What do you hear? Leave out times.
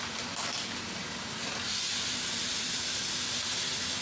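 White sesame seeds poured from a packet into a dry, heated stainless steel pan, the grains ticking and clicking against the steel in scattered patters, over a steady hiss from the gas burner.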